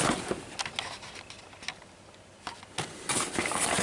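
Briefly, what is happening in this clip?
A cardboard parcel being unpacked by hand: plastic packing tape peeled and torn, the box opened and air-filled plastic packaging crinkled. The crinkling comes in long bursts.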